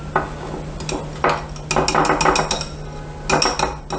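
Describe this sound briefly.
A spoon clinking, knocking and scraping against glassware as thick, sticky halwa mixture is scooped out of a bowl into a glass dish.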